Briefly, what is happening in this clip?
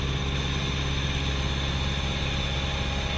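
Cessna 172SP's four-cylinder Lycoming IO-360 engine and propeller droning steadily, heard inside the cabin.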